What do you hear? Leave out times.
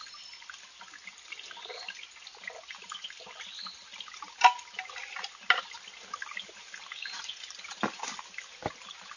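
Wild birds calling with short, high chirps and a brief trill, on and off, over a faint background.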